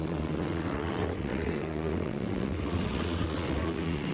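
Steady road traffic: the engines and tyres of cars and motorcycles passing on a busy street.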